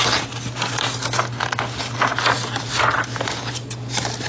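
Paper rustling and crinkling as a page of a picture book is turned and smoothed flat: a run of short crinkles and taps, the sharpest about a second in.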